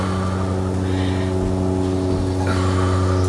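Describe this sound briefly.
A steady low hum.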